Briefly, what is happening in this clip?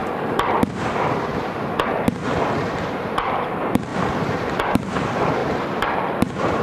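Aerial fireworks shells bursting in a steady barrage.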